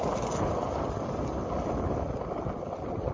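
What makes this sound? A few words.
wheels rolling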